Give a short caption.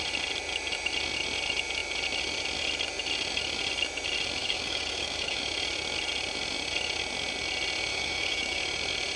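Hitachi DK225A-14 two-platter 2.5-inch hard drive running hdmotion seek patterns: its heads chatter in rapid seeks over a steady high spindle whine.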